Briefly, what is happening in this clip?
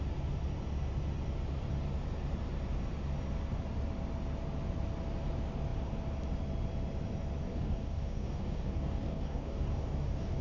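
Light helicopter lifting off.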